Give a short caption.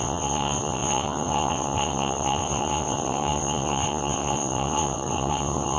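Night chorus of many frogs calling at once, a dense, continuous din with no pauses, over a steady high-pitched tone and a low steady rumble underneath.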